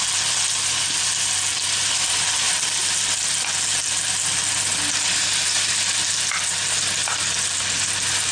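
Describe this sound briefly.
Ground garlic, shallot and red chilli paste sizzling steadily in hot sesame oil in a kadai, with a few faint pops.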